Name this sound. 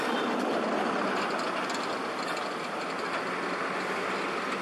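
vehicle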